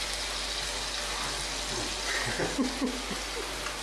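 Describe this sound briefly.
Green peppers and chopped tomatoes frying in olive oil in a pan, a steady sizzling hiss.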